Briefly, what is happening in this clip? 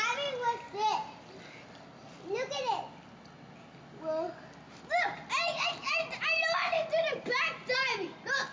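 Young children calling out and squealing in high voices while splashing in pool water, with bursts of splashing between the calls.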